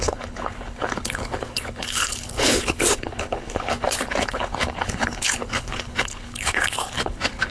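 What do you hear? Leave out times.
Close-miked chewing of a peeled hard-boiled egg: a steady stream of irregular mouth clicks and biting sounds.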